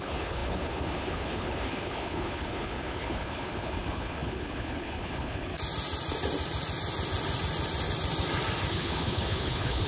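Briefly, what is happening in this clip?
Chili broth boiling around a whole fish in a large metal wok.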